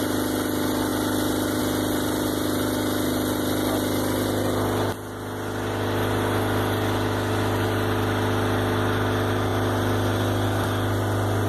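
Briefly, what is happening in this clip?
An engine running steadily at a constant speed.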